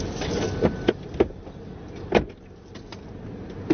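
Steady hum inside an idling car's cabin, with several sharp clicks and knocks of things being handled by the driver, the loudest about two and a half seconds in.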